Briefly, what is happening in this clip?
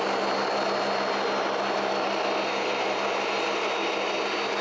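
Ninja Foodi Power Blender running steadily on its spread program, its blade grinding a thick batch of hummus in the pitcher. The motor runs with a steady high whine at constant speed.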